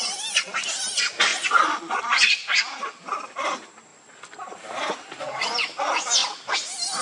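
Young macaque monkeys giving repeated shrill, wavering squeals and screeches, with a short lull around the middle.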